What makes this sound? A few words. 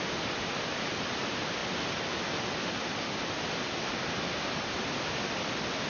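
waterfall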